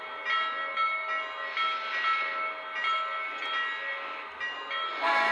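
Lionel Legacy O-gauge steam locomotive's sound system blowing its chime steam whistle in a run of short toots, then a louder, longer blast about four and a half seconds in.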